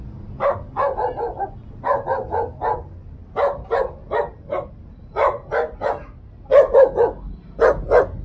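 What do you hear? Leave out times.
A dog barking in short, sharp barks.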